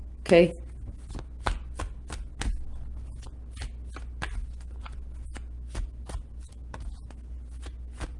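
A deck of tarot cards being shuffled by hand: a run of light, irregular card clicks and flicks, a few a second.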